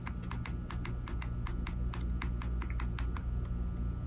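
Trigger of a Springfield Emissary 9mm 1911 pistol clicking in a quick, uneven run of about twenty light taps as it is pressed repeatedly against the grip safety, which is blocking it. There is a steady low hum underneath.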